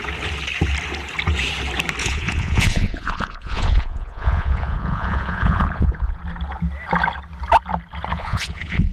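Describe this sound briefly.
Whitewater rushing and splashing around a kayak heard close to the water, with many sudden splashes and knocks as waves and paddle strokes hit the boat and the low-mounted camera.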